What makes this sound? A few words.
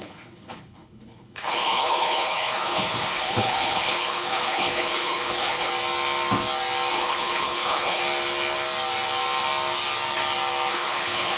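hair clippers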